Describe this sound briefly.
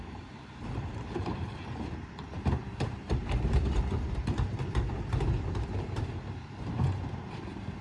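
Mack MRU garbage truck's engine running under load to drive the McNeilus rear loader's hydraulics, as a cart is tipped and the packer cycles, rising and falling, with sharp bangs and knocks of bins and trash now and then.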